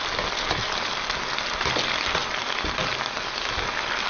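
Vegetable stir fry sizzling and simmering in sauce in an electric skillet, with a few clicks and scrapes of a serving spoon stirring it against the pan; the sharpest click comes about three seconds in.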